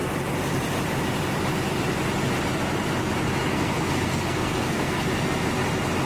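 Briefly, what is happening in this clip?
KTMB Class 24 diesel locomotive's engine running steadily, first at idle.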